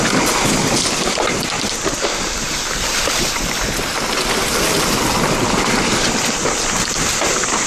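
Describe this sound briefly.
Mountain bike riding fast down a dirt forest singletrack: a steady rush of tyres on dirt and wind on the microphone, with knocks and rattles from the bike over the rough trail.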